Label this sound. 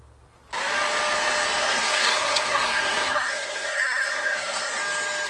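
heat gun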